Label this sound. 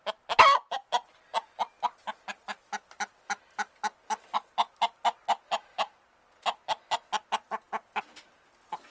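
chicken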